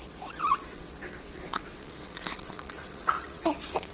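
Baby's small mouth sounds: a brief squeaky coo about half a second in, then a few faint lip smacks and clicks.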